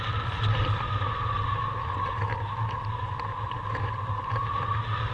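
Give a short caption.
Airflow rushing over the camera microphone during paraglider flight, a steady low rumble with a continuous whistle that slowly wavers in pitch.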